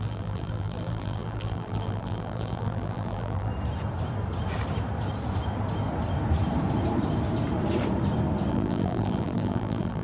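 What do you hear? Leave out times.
Insects chirring steadily in the background: a constant high buzz with a rapidly pulsing trill beneath it, over a steady low outdoor rumble. A few faint clicks and snaps sound now and then.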